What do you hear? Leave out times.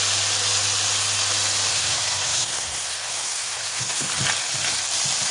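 Chicken thigh strips, still partly frozen, sizzling steadily in hot sunflower oil in a frying pan.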